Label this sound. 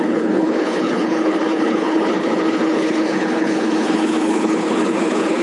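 paver engine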